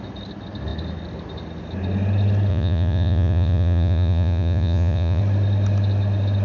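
An engine comes in about half a second in, gets louder a second later, then runs steadily with a low hum.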